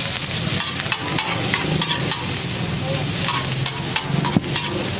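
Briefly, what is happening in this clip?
Egg, onion and chilli frying and sizzling in oil on a large flat griddle (tawa), with the cook's metal spatula repeatedly clacking and scraping on the griddle as he chops and spreads the egg. A low steady hum runs underneath.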